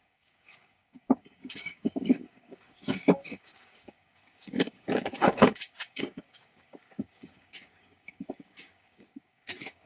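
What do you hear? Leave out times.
Irregular clicks, scrapes and rubbing of hand work on a steel plate: pliers gripping and turning a rusty threaded stud and small metal parts being handled.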